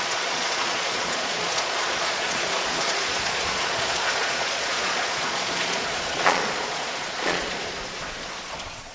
Mériel, France - Water Source of an abandonned underground Quarry
Il y a une source dans les carrières abandonnées d'Hennocque.
Il est même possible de se baigner dedans.
Somes of the tunnel of the abandonned Quarry Hennocque are flooded.
In this room you can even dive into the water.
/zoom h4n intern xy mic
7 January 2015